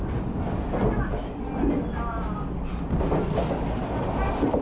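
Running noise inside a moving Resort Shirakami train carriage: a steady low rumble with scattered knocks and rattles.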